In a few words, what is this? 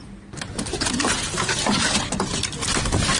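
pigeon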